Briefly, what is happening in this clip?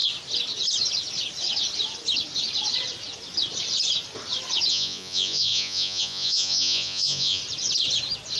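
Small birds chirping.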